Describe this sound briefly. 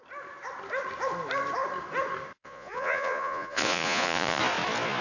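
Bay dogs barking repeatedly at a cornered wild hog.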